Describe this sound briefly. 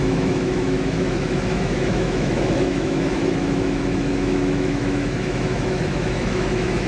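The four PS-90A turbofan engines of an Ilyushin Il-76TD-90VD running at taxi power.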